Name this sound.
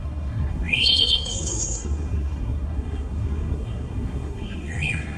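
bird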